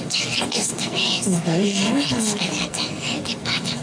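Hushed whispering voices, close to the microphone, with one voice drawing out a wavering murmur about halfway through.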